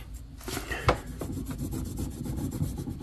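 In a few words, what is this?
cloth rubbing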